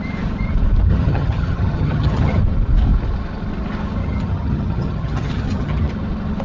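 Boat engine idling with a steady low hum, with gusts of wind on the microphone and a few light knocks as a crab pot is handled.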